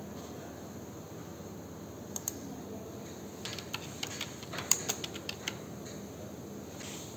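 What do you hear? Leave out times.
Typing on a desktop computer keyboard: a few scattered key clicks.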